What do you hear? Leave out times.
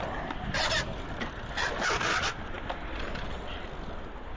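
BMX bike tyres rolling on concrete.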